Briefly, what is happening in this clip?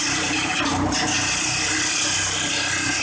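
Engine-driven portable organic-waste chopper running at speed, its small engine and cutting blades shredding grass with a loud, steady noise.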